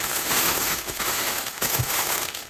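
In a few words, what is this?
plastic bag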